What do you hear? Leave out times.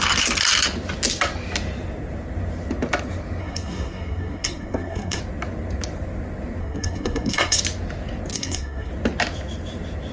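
Mahjong tiles clicking as players draw, discard and set them down on the table.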